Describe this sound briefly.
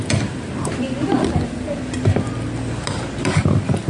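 Metal spoon clinking and scraping against a ceramic bowl while scooping thick chocolate rice porridge (champorado), with several sharp clinks spread through.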